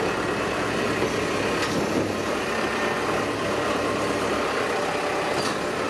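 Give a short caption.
Compact tractor's engine running steadily while its front-end loader bucket pushes into a pile of hay and manure.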